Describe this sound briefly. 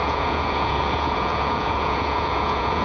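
Motorboat engine running under way.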